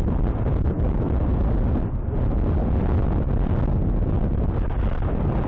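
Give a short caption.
Heavy wind buffeting the microphone: a loud, steady, rumbling roar concentrated in the low end, with no distinct tones.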